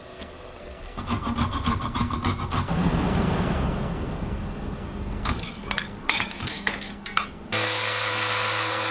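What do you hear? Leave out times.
Japanese flush-cut pull saw cutting through wood splines with a run of scraping strokes.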